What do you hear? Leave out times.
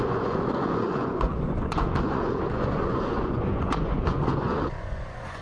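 Skateboard wheels rolling loudly over ramp and concrete surfaces, broken by sharp clacks of the board striking.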